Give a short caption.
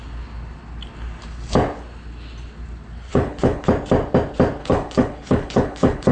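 A kitchen knife thinly slicing garlic cloves on a cutting board.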